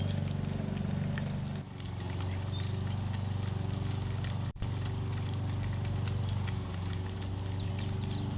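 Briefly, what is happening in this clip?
Engine of grounds-maintenance machinery running steadily with a low drone.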